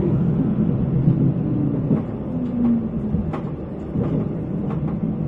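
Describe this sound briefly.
KiHa 120 diesel railcar running along the line, heard from on board.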